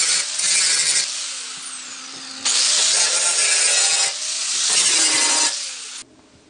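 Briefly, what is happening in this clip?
Corded power tools dressing a weld on sheet-steel body panel.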